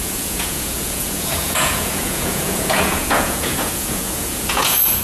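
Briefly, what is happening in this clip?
Sliding door with an auto-locking mortise hook lock, worked by hand.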